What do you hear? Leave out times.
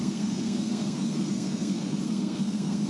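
A steady mechanical drone with a hiss above it, unchanging throughout.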